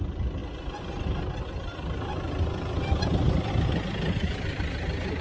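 Toyota Hilux camper truck driving slowly past over a gravel dirt track: a steady engine rumble with tyre noise, fading away near the end.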